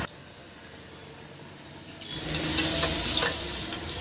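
Onion vadas deep-frying in hot oil: a hissing sizzle that drops low for about two seconds, then swells loud about halfway through. A few light clicks of a metal ladle against the aluminium pan come near the end.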